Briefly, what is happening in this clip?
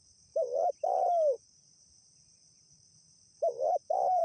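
Spotted dove (tekukur) cooing.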